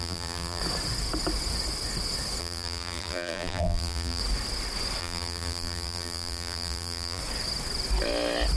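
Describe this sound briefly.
Steady high-pitched chorus of crickets and other insects.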